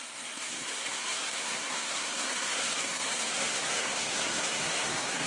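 Fountain water jets splashing back into a shallow basin: a steady rush of falling water.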